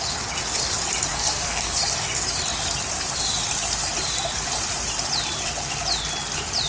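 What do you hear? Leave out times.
Steady trickle of water running over a small stone garden waterfall.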